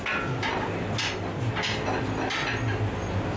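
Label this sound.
engine hoist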